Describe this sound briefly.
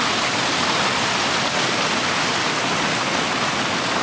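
Rainwater gushing out of storm-drain outlets in a curb and splashing onto paving, a steady rushing and splashing with no break.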